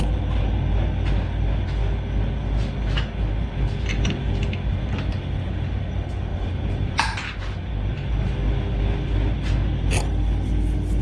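Metal clicks and clinks as a lathe's chuck is loosened with its key and an aluminium pulley is taken out of the jaws, the sharpest clink about seven seconds in and another near the end, over a steady low hum.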